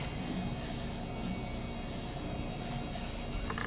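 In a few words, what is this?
room tone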